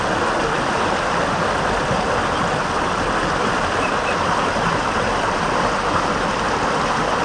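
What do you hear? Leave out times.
Fast-flowing river water rushing, a steady even hiss.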